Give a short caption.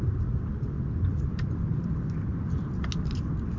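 Steady low rumble of a fast-flowing river's ambience.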